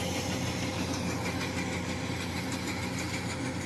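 Kubota DC-70 Plus rice combine harvester running steadily as it cuts through standing rice.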